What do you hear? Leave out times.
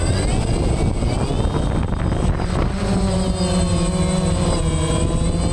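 Remote control helicopter's motor and rotor heard close up through a camera strapped to the helicopter: a steady buzzing whine made of several pitches that waver slightly in flight.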